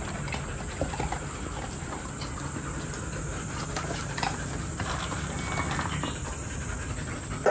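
Black Labrador puppy panting, with a few small clicks. A short, louder burst of sound comes near the end.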